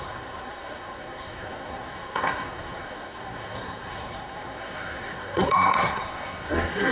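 A bolo palma ball striking the wooden pins with a sharp knock and a brief ringing clatter about five and a half seconds in, knocking a pin down. A fainter knock comes earlier, and men's voices start just before the end.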